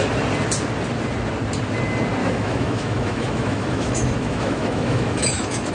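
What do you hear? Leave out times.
Light metallic clicks and taps of nuts and a small wrench on a scooter steering-damper bracket as the bolts are fitted and tightened.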